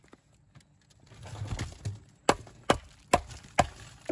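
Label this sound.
ice breaking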